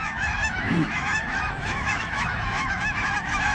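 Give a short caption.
A large flock of snow geese calling overhead: a dense, continuous chorus of many overlapping honks.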